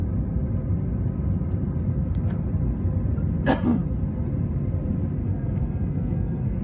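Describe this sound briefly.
Steady low rumble of an airliner taxiing, heard from inside the cabin, with a faint steady engine hum.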